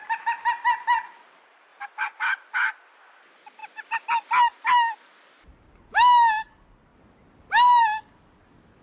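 Arctic fox calling: first a fast run of about eight short yapping barks, then two shorter bursts of yaps, then three longer calls that jump up in pitch and fall away, spaced about one and a half to two seconds apart.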